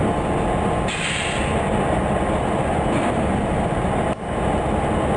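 Steady low rumbling of diesel locomotives idling in a locomotive shop yard, with a brief hiss about half a second in.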